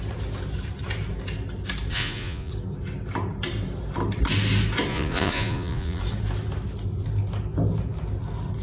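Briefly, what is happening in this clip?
Irregular metallic clicks, scrapes and knocks of a wrench and pliers working the chrome couplings of a Sloan toilet flush valve as it is loosened and unscrewed.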